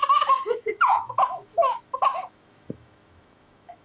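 Baby laughing in a run of high-pitched bursts, dying away about two and a half seconds in, followed by a faint knock.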